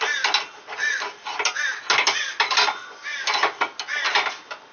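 Bench vise being worked with a steel control arm in its jaws, pressing in a small polyurethane bushing: a quick, irregular run of metal clicks and short squeaks.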